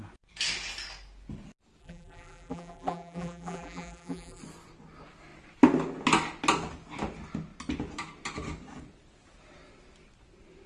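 Sheet-metal flue fittings clicking and clattering as they are handled and pushed onto a gas water heater's flue outlet, with a run of sharp knocks from about five to eight seconds in.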